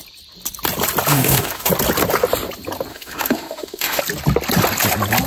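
Irregular knocking and clatter of things being handled on a small wooden boat, starting about half a second in, with a low voice talking briefly in the middle and near the end.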